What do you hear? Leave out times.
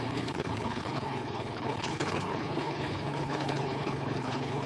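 Kawasaki KLR650's single-cylinder engine running steadily as the motorcycle rides along a gravel road, heard from the rider's helmet.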